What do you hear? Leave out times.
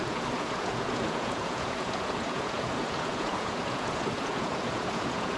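Steady rushing noise with no distinct events.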